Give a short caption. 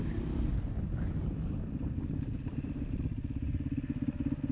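Beta 500 RR-S dual-sport motorcycle's single-cylinder four-stroke engine, first running while riding.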